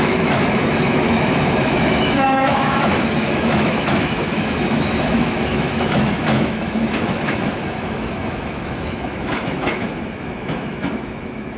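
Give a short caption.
BDZ class 45 electric locomotive and its train of passenger coaches rolling past.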